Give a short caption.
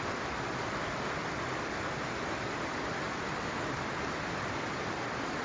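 Steady rushing of a shallow stream running over stones.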